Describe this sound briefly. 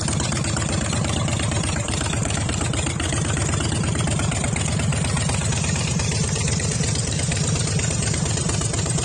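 Harley-Davidson FXD Dyna's air-cooled V-twin engine idling steadily, with a low, even pulsing beat.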